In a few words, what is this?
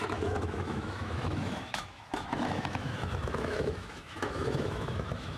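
skateboard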